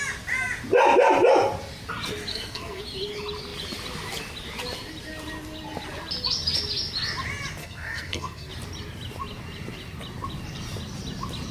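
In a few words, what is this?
dog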